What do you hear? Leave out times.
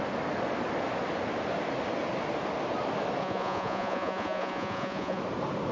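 Ocean surf breaking and washing up a sandy beach: a steady, even rush.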